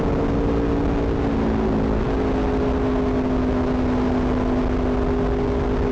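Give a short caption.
Motorcycle with an SC Project aftermarket exhaust running at a fairly steady cruise, its engine note shifting slightly in pitch a few times.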